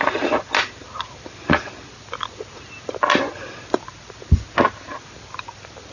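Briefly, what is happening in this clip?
Wet mouth noises of a person cramming chocolate candies into the mouth: scattered sharp smacks and clicks with short breaths between them.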